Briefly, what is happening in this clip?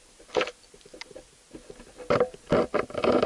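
Handling noise from a camera held under the lake water: irregular scraping, knocking and muffled water noise in uneven bursts, quieter between them.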